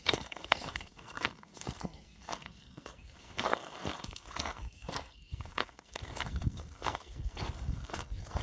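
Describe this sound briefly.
Footsteps crunching over loose rocks and gravel on a stony shoreline, with stones clattering underfoot at an irregular walking pace.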